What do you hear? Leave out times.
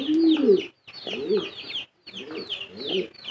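Baby rock pigeons (squabs) peeping at the nest in a quick, continuous run of short, high, falling chirps.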